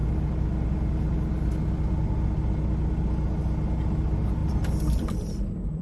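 Semi-truck diesel engine running with a steady low drone. About five seconds in there is a short hiss of air, and the drone drops away as the engine stops.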